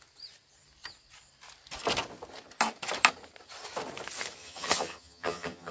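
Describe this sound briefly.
Long dry bamboo poles being handled and laid across a bamboo trellis frame: irregular rustles, scrapes and knocks of bamboo and brush.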